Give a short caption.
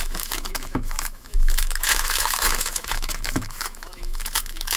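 Sports-card pack wrappers being torn open and crinkled in the hands, in a run of irregular rustles and rips, with cards handled between them.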